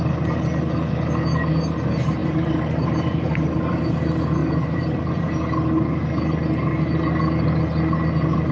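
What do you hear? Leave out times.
Steady low mechanical hum at a constant pitch from a running machine, with no change in speed throughout.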